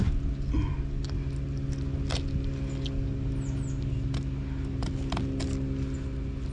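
Fillet knife working along a black drum's backbone on a stainless steel table, with a few sharp clicks of the blade against bone and thick scales. A steady low mechanical hum runs underneath.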